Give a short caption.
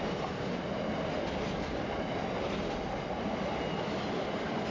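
Freight train wagons rolling past: a steady, continuous rumble and rattle of steel wheels on rail with occasional clicks.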